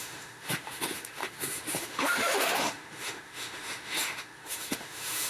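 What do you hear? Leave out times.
Rummaging by hand in a fabric sports gear bag: rustling and rubbing of cloth and bag material, with scattered small knocks and clicks.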